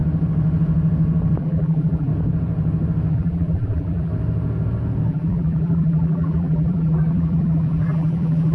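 Farm tractor's diesel engine running steadily as it tows a passenger trailer, heard from the trailer just behind the cab. Its low hum eases briefly about three and a half seconds in, then steadies again.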